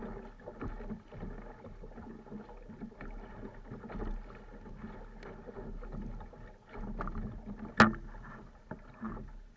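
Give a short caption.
Kayak paddle strokes splashing, with water lapping and knocking against the plastic hull of a Perception Pescador sit-on-top kayak.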